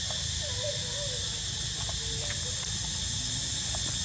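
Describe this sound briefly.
Steady high-pitched drone of an insect chorus.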